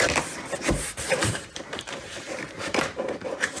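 Corrugated cardboard shipping box being handled: a few irregular knocks and scrapes of cardboard, with a dull thump about a second in.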